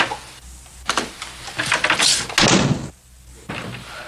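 A wooden door opened and shut: a few lighter clicks and knocks, then the loudest knock about two and a half seconds in as it closes.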